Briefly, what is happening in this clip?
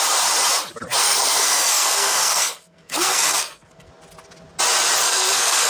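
Ryobi plunge router running at speed as it cuts freehand through a clear roof panel. It is a steady, loud noise that stops and starts several times, with short quieter gaps holding a few knocks.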